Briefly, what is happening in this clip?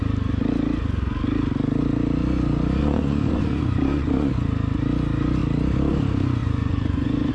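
Honda CRF250F's single-cylinder four-stroke engine working along a tight dirt trail, its revs rising and falling as the throttle opens and closes.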